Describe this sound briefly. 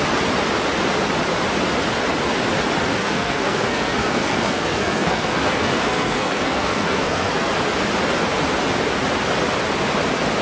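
Small waterfall pouring over rocks into a pool: a steady, even rush of falling and splashing water.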